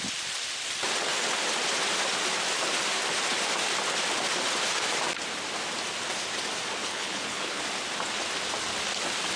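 Rain falling, a steady even hiss that grows louder about a second in and eases again about five and a half seconds in, with one sharp click at that point.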